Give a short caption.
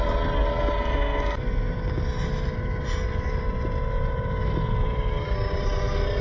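WPL C24 1/16-scale RC crawler's small brushed electric motor and gearbox whining as the truck crawls over sand and rock, a steady high hum whose pitch wavers slightly with throttle. A low rumbling noise sits underneath.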